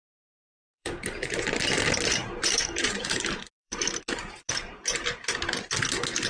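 Plastic miniature bases clinking together inside a crinkling plastic bag as it is handled, a dense run of light clicks and rustles that starts about half a second in.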